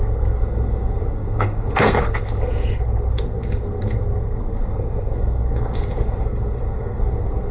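Small clicks of plastic and metal parts being handled in an opened cassette deck mechanism, with one sharper clack about one and a half seconds in and a few lighter ticks after it.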